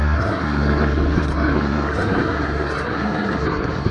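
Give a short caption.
Radial piston engines of a vintage twin-engine bomber at full power, a deep multi-toned drone as it climbs out after takeoff.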